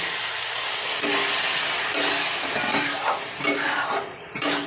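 Onion-tomato masala sizzling in a metal kadhai just after a splash of water, stirred with a metal spatula that scrapes the pan. The sizzle dies down, and a few sharper scrapes and taps of the spatula come near the end.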